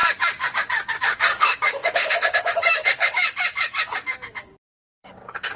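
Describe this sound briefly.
Laughing kookaburra laughing: long runs of fast, rhythmic cackling calls.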